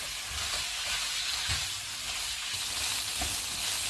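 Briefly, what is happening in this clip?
Chicken strips, bell peppers and onion sizzling in a hot non-stick wok while a wooden spatula stirs them, with a few soft knocks of the spatula against the pan.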